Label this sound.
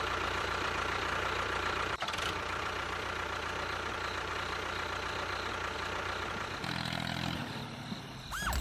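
motor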